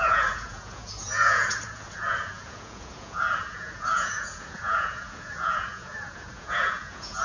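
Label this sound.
crow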